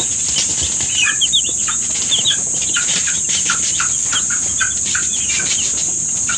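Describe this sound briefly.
A pen of young broiler chicks peeping: many short, high chirps overlapping without a break, over a steady high-pitched hiss.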